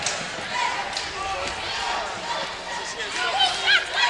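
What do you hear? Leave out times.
A basketball bouncing on a gym court amid crowd voices.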